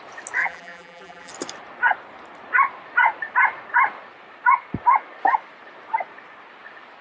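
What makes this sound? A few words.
dog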